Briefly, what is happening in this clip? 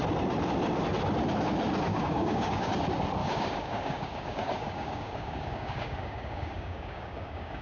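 A passenger train's coaches rolling past on the track, wheels clattering over rail joints.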